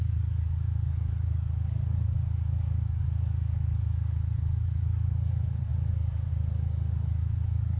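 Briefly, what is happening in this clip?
Strong wind buffeting the microphone: a loud, steady low rumble, with a few brief knocks.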